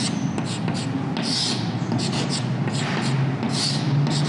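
Chalk writing on a chalkboard: many short sharp taps as the chalk meets the board, with two longer scraping strokes, one near the middle and one near the end, as arrows are drawn.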